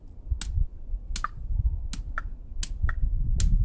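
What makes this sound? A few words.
clicks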